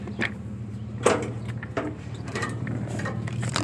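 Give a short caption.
Gas grill being wheeled over pavement and loaded onto a trailer.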